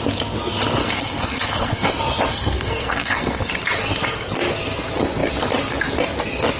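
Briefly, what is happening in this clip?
Close-up eating of mie goreng (Javanese fried noodles): wet chewing and mouth clicks as noodles are sucked in and chewed.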